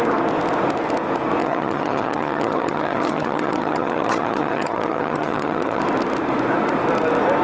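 Downtown Line MRT train running through a tunnel, heard from inside the car: a steady noise of wheels on rails and tunnel rumble at an even level, with faint scattered clicks.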